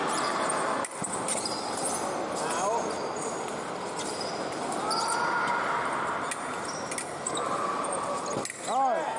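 Foil fencers' quick footsteps thudding on the piste, with sharp clicks of blade contact a couple of times early on and again near the end. Right after that last click a fencer shouts, with voices echoing in a large hall throughout.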